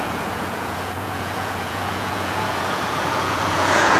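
A road vehicle passing, its noise swelling about three and a half seconds in, over a steady background hiss with a low hum.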